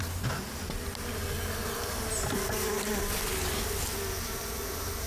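Honeybees buzzing in the hive, a steady wavering hum, with a few sharp clicks over it.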